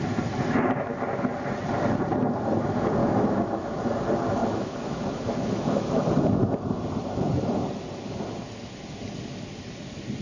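A long roll of thunder starts suddenly right at the start and rumbles unevenly for several seconds. It then fades gradually toward the end, over the steady hiss of heavy rain and snow.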